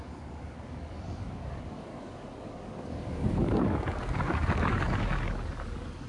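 Carrier central air-conditioner condensing unit running: a steady low hum of fan and compressor, swelling into a loud rush of air from about three to six seconds in as the top fan's discharge blows across the microphone.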